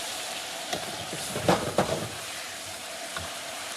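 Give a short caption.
Chicken heads sizzling in hot oil and chilli bean paste in a wok, stir-fried with a metal ladle that scrapes and knocks against the pan a few times.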